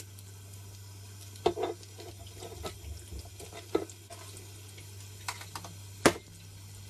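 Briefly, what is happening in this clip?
Kitchen tap running into a stainless-steel sink while a lobster is rinsed under it, with irregular knocks and clatters of the shell and a wooden chopping board against the sink.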